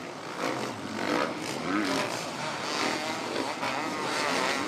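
Several motocross bikes racing round a dirt track, their engines revving up and down in overlapping, wavering pitches as the riders work through the jumps and turns.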